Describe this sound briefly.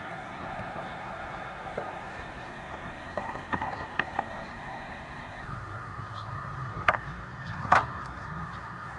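Clear Dragon Ball replica balls rolling and clacking down a wooden track with drilled holes, knocking against each other and the wooden rails.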